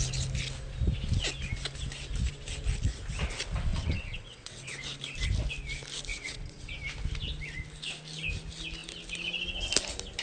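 Small birds chirping over and over in quick, high notes, over the low knocks and rubbing of a knife working through an iguana's leg joint on a plastic cutting board. A steady low hum runs underneath and fades out near the end.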